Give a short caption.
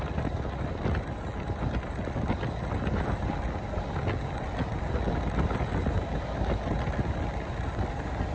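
Semi truck under way on the highway, heard from the cab: steady road and engine noise with a rough low rumble.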